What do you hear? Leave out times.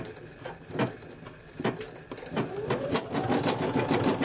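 Brother NV2600 computerized embroidery machine stitching rapidly.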